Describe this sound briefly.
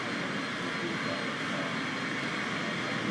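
A steady, even rushing noise with no distinct events, with faint voices in the background.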